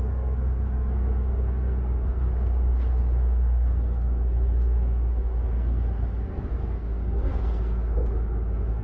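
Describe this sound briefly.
Inside a 2007 New Flyer D40LF diesel transit bus under way: the engine and drivetrain make a steady low drone.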